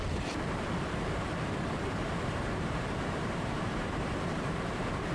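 Rushing mountain stream water, a steady even roar of white water that cuts off suddenly near the end.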